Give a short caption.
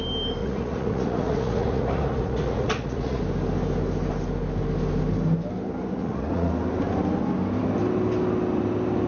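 Orion VII NG hybrid bus under way, heard from inside the cabin.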